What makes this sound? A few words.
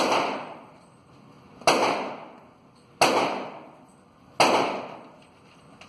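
rifle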